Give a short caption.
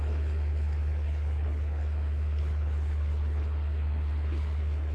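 Diesel train standing at the platform with its engine running: a loud, steady low drone with faint clatter above it.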